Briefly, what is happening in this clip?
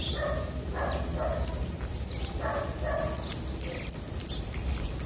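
Tabby cat chewing canned wet cat food close to the microphone.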